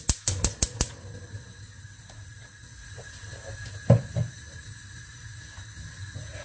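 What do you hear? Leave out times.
Kitchen handling sounds at a nonstick cooking pot.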